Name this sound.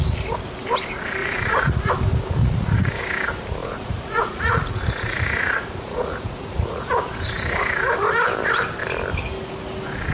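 frog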